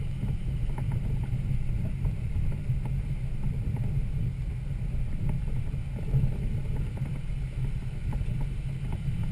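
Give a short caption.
Toyota Land Cruiser 80 Series engine and drivetrain running at low revs, a steady low rumble with scattered small knocks and rattles.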